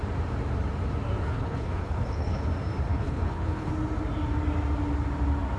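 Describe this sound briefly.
Metro-Cammell electric multiple unit heard from inside the carriage: a steady low rumble of wheels on rail and running gear.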